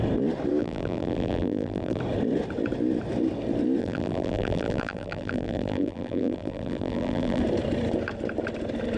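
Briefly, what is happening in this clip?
Off-road motorcycle engine running hard on a dirt enduro test.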